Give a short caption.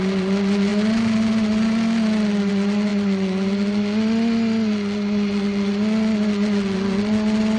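ETFD2 flying-disc multicopter's motors and propellers buzzing steadily in flight, the pitch wavering up and down as the throttle changes.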